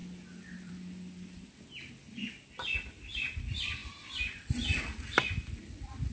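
A small bird chirping from about two seconds in, in a quick string of short falling notes, two or three a second, with low thuds beneath them.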